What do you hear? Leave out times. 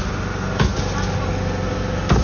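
Cleaver chopping grilled chicken on a wooden cutting board: four sharp, irregularly spaced chops over a steady low hum.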